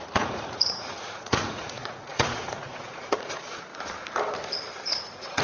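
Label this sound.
basketball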